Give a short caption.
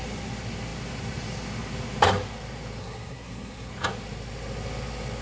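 Diesel engines of a tracked excavator and a crawler bulldozer running steadily.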